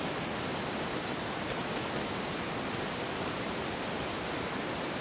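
Steady wind, an even rushing noise with no pauses or gusts.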